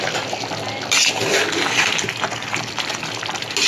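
A metal spoon stirring and scraping through half-cooked rice in a metal pot, with a loud clatter at the start and sharper scrapes about a second in and near the end.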